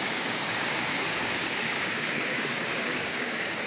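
Rushing stream water tumbling over rocks, a steady hiss.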